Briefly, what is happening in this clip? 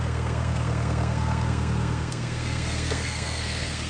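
Massey Ferguson tractor's diesel engine running steadily while pulling a Monosem precision seeder, with the crackle of dry cover-crop residue under the seeder's row units.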